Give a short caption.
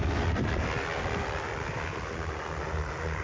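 Rotors of a DJI Agras T30 six-rotor agricultural spray drone, a dense rushing drone with a low hum, fading steadily as it flies away over the field.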